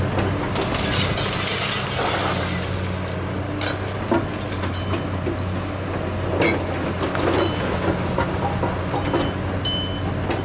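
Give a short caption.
Caterpillar 345C hydraulic excavator's diesel engine running steadily as its demolition grapple tears into a brick wall.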